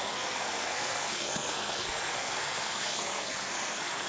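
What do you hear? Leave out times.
Philips canister vacuum cleaner running, a loud steady rush of motor and air with small shifts in tone as it works over the floor.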